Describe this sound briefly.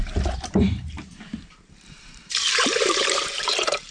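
Water pouring and splashing in two bursts.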